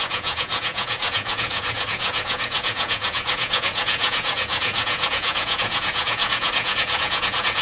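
A carbon brush for an angle grinder rubbed by hand in quick, even back-and-forth strokes, several a second, on an abrasive disc laid flat; the rubbing stops suddenly near the end. The brush is being worn down a fraction of a millimetre at a time to fit its holder.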